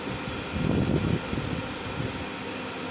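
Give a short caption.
Steady mechanical hum like a ventilation fan.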